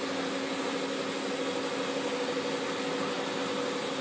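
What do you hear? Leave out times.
Steady whirring hum of a running plastics extrusion machine, with a constant low drone under it.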